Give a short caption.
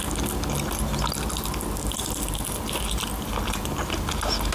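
Close-miked mouth sounds of a person eating smoked chicken wings: chewing with scattered sharp clicks and smacks, a few louder ones standing out, over a faint low hum.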